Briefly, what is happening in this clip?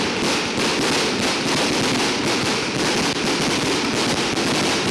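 A 360-shot salute barrage cake firing: a rapid, unbroken string of loud bangs.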